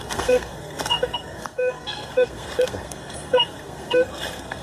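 Minelab Vanquish 440 metal detector giving short repeated beeps, about seven in five seconds, as it picks up a buried tin can. Between the beeps a small hoe scrapes and knocks in leaf litter and soil.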